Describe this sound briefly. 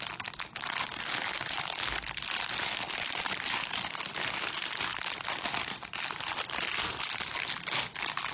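Plastic packaging crinkling and rustling as a bubble mailer is slit open and a phone case is worked out of its plastic sleeve.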